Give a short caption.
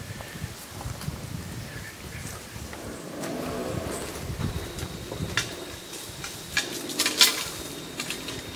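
A small 4x4 driving over a rough forest track, heard from inside the cabin. After an abrupt change it gives way to the knocks and clicks of fishing gear being handled at the vehicle's open tailgate, over a thin steady high tone.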